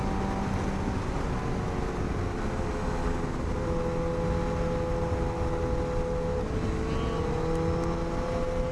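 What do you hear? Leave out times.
Suzuki GSX-R1000 inline-four engine running at highway speed over steady noise.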